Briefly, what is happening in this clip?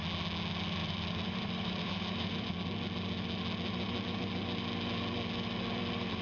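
A 450 mm quadcopter's electric motors and propellers buzzing loudly, heard from the GoPro mounted on its frame.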